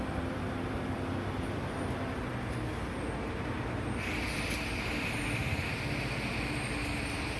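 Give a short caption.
Bus engine running steadily while driving, heard from inside the cabin at the front, with road rumble.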